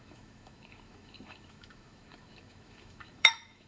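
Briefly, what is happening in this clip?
Metal fork clinking against a ceramic plate.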